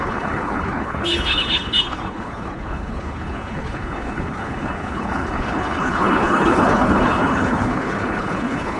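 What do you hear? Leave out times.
Cars passing in steady road traffic.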